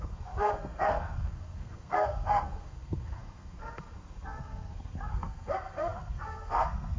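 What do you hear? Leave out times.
A dog barking repeatedly in short barks, often two at a time.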